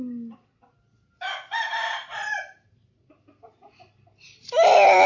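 A rooster crowing, one long loud call starting about four and a half seconds in, after a shorter rough call about one and a half seconds in.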